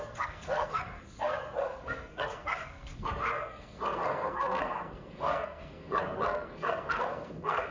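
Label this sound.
dog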